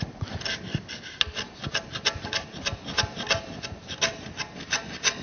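Hand scraper held on end, scratching an oil groove into soft Turcite slideway liner on a machine saddle: short, sharp back-and-forth scraping strokes, about three a second.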